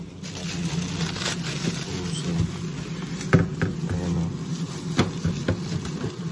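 Hands rummaging through frozen plastic-wrapped packages in a freezer: plastic crinkling, with several sharp knocks of frozen items, the loudest a little past halfway, over a steady low hum.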